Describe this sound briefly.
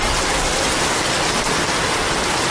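Steady rain falling, a dense, even hiss of drops that hardly changes in loudness.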